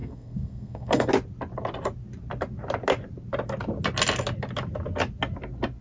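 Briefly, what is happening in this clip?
Small plastic key turning in the locks of a Monster High Skulltimate Secrets toy locker, with its little plastic doors clicking open: a run of irregular plastic clicks and taps.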